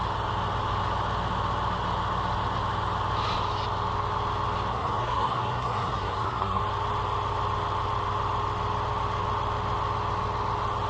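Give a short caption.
A vehicle engine idling steadily and evenly, with a thin steady whine running over it.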